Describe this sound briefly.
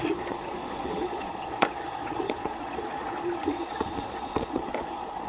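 Underwater scuba recording.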